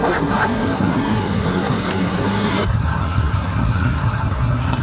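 Road traffic running past on a city street, with a brief voice in the first moment. The traffic sound changes abruptly about three seconds in and becomes lower and steadier.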